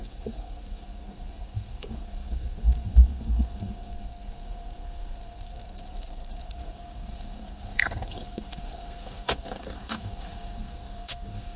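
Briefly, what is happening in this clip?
Gloved hands handling and greasing metal breaker parts: soft rubbing and knocking.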